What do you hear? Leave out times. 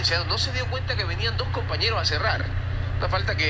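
A match commentator's voice, quieter than the surrounding talk, narrating the football footage as it plays, over a low steady hum.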